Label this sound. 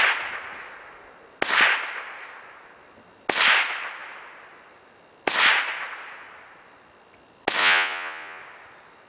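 rifle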